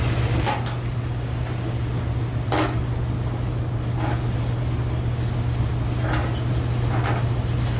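A steady low hum with a few faint knocks and rustles scattered through it, the clearest about three seconds in.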